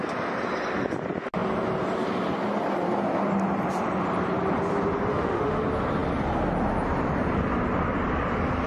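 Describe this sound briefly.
Wind buffeting the microphone over the steady road and engine noise of a moving car.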